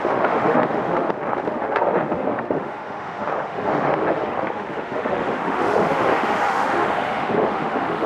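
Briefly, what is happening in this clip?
Wind rushing over the microphone while riding, mixed with road and traffic noise.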